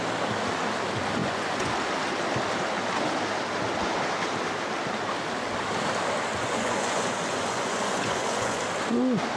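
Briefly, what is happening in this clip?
Snow-fed river flowing beneath a suspension footbridge: a steady rush of water.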